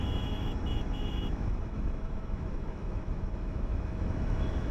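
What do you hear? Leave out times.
2024 KTM 390 Duke's single-cylinder engine running at road speed, its note drifting slowly up and down under a heavy low rumble of wind and road noise.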